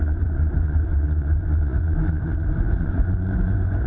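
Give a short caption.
An ice kart's motor, heard on board while lapping an ice track, under a loud low rumble. Its pitch rises and falls a few times as the kart speeds up and slows through the corners.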